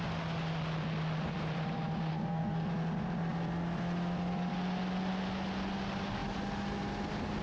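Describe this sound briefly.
Engine of a 750 Formula single-seater racing car at speed, heard on board over a steady rush of wind and road noise.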